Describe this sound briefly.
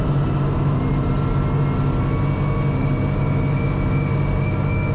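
John Deere wheel loader's diesel engine running under load as it pushes snow with the bucket.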